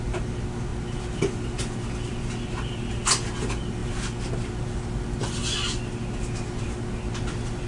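A steady low electrical hum, with a handful of light knocks and clatters scattered through it and a brief rustle about five and a half seconds in: cards and boxes being handled and put away.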